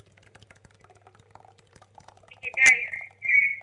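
A caller's voice over a studio telephone line, faint and garbled at first, then two short loud crackly bursts about three seconds in, over a steady low hum.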